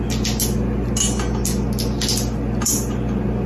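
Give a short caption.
Shell of a hard-boiled egg crackling and peeling off under the fingers: a scatter of small, sharp clicks and ticks, with a steady low hum beneath.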